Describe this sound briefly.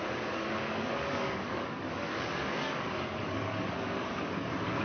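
Several monster trucks' supercharged V8 engines running and revving, their pitch rising and falling with the throttle as the engines overlap.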